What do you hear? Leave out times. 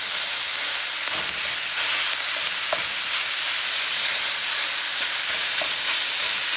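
Ground beef sizzling steadily as it browns with onions and garlic in an enamelled pot, with a few faint taps and scrapes of a spatula breaking up the meat.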